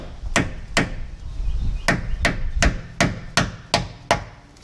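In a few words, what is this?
rubber mallet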